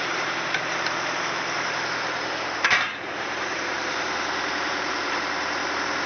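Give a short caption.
22W cable tool drill rig's engine running steadily, with the rig's machinery clattering and a few sharp metal knocks.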